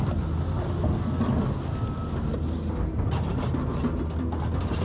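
Heavy excavator's diesel engine running steadily, with irregular sharp clanks and crunches of metal as a car body is torn apart.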